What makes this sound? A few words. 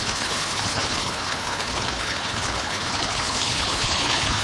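rain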